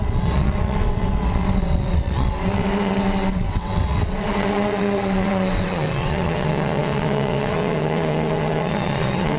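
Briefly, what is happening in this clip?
DJI Phantom quadcopter's electric motors and propellers buzzing steadily in flight, heard close up from the camera mounted on the drone. The pitch wavers and shifts several times as the throttle changes.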